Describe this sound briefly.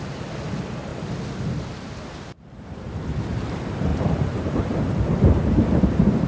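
Ouzel Falls roaring, with spray pelting down close by: a steady rushing noise.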